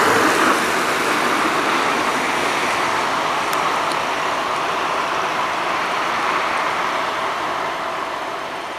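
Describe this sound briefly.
A passing vehicle.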